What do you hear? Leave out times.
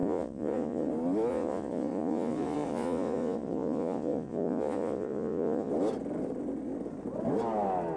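Dirt bike engine heard from on board, revving up and down continually with the throttle as it rides a rough trail.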